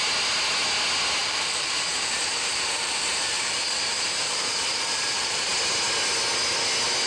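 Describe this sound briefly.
Jobsite table saw running steadily with a high whine while a canary wood board is ripped through the blade.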